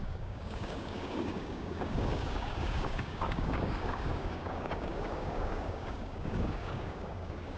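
Wind buffeting the microphone, over waves washing and splashing against the rocks of a jetty.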